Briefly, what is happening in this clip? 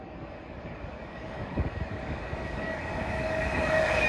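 JR Freight container train hauled by an EF210 electric locomotive passing at speed.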